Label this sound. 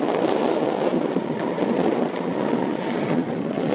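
forklift engine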